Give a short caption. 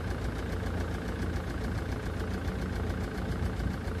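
Land Rover Defender's Puma 2.4 TDCi four-cylinder diesel idling steadily on its first run after a rebuild. It has a ticking from hydraulic tappets not yet full of oil.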